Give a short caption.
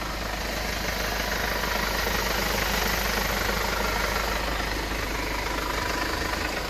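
Mercedes Sprinter 314 CDI's four-cylinder diesel idling steadily.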